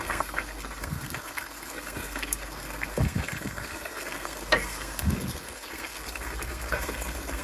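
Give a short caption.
Fish and cucumber curry simmering in a coated wok, bubbling and crackling steadily. A wooden spatula knocks softly against the pan a few times.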